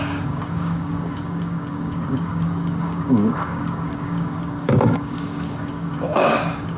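A clock ticking steadily over a low hum, with a sharp knock about four and a half seconds in and a short rustle a moment later.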